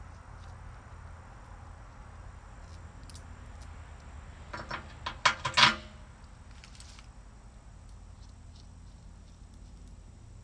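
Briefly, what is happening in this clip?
Steel grab-hook mount plates, bolts and nuts clinking and jangling as they are handled, in a few short clusters of sharp metal clinks.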